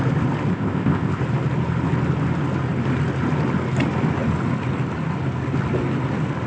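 Steady low outdoor rumble with a faint click about three and a half seconds in.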